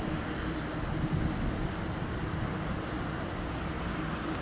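Steady outdoor ambience on an open training ground: an even rumble and hiss with no single clear source.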